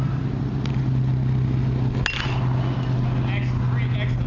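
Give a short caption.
A steady low hum throughout.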